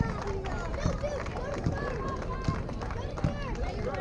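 Overlapping chatter and calls from several voices at once, many of them high-pitched like children's, none clear enough to make out as words.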